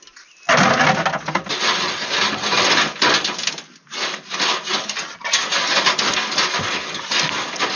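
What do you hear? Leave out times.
Topsoil being shoveled onto a grate over a wheelbarrow and rubbed through it to screen out rocks: a long run of rough scraping, broken by several short pauses.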